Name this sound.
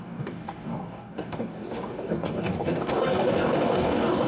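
sewing machine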